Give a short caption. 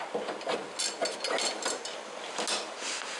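Irregular light metallic clinks, taps and scrapes from a rigid new fuel line being handled and threaded into place in a car's front wheel well.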